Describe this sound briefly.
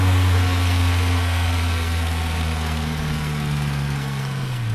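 Engine of a turbocharged Scion FR-S (Toyota 86) with an HKS setup, a flat-four.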